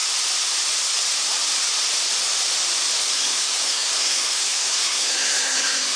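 Steady hiss of rushing and falling water in a boat ride's dark cave.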